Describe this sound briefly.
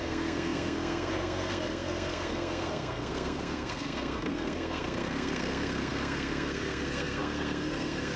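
Kawasaki KX450F dirt bike's single-cylinder four-stroke engine running under way on a dirt trail. Its pitch rises and falls with the throttle and gear changes.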